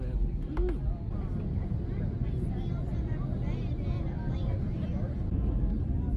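Steady low rumble of a jet airliner's engines and airflow heard inside the passenger cabin, growing a little louder about five and a half seconds in.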